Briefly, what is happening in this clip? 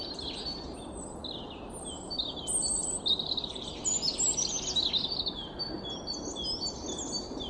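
Many small birds chirping and twittering at once, a dense chorus of short calls, over a steady low rushing background noise.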